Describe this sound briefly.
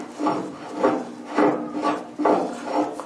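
A threaded brass part being unscrewed by hand from a narrowboat's steel stern tube.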